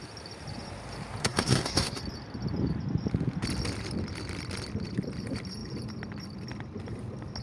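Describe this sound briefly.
Bicycle rattling and clattering as it rolls over the road, under a steady rushing noise.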